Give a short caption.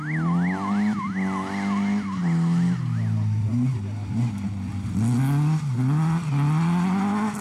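Opel Manta rally car's engine revving hard and lifting off through a bend.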